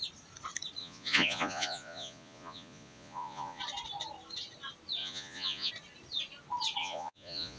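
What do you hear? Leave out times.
Felt-tip markers rubbing and squeaking on paper as a drawing is coloured in.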